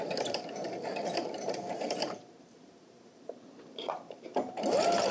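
Electric sewing machine running a short stretch of stitches to backstitch the end of a seam, stopping about two seconds in. A few light clicks and a brief handling noise follow near the end.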